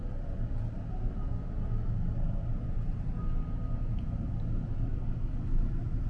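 Elevator car in motion: a steady low rumble inside the cab, with a faint thin whine partway through.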